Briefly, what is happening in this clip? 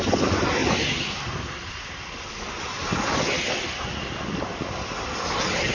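Car tyres hissing on a rain-soaked road, heard from a moving car.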